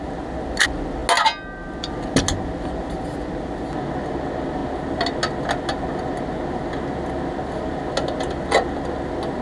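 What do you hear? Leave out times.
Pressed-steel Tonka loader parts handled on a workbench: scattered light clicks and clinks.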